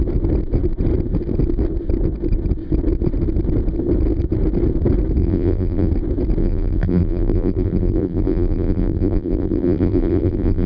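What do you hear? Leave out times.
Force 8 gale wind blowing hard over a sailing yacht and buffeting the microphone, with the rush of water and spray along the hull. A steady loud roar with a few brief lulls.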